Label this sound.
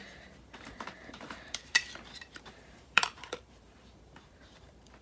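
cosmetic containers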